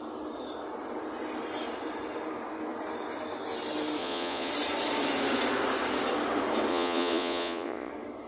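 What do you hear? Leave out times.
A High Speed Train (Class 43 power cars with coaches) rolls past close by.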